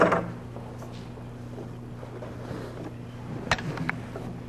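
Handling noise from a camera held against cloth: a short loud bump just after the start, then two sharp clicks near the end, over a steady low electrical hum.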